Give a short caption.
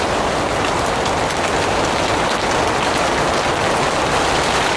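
A steady hiss of rain with faint scattered drop ticks, slowly growing louder.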